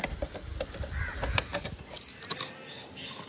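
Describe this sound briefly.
Scattered clicks and knocks of small metal parts being handled while working on a Mercedes-Benz W123 instrument cluster's circuit board, housing and screws.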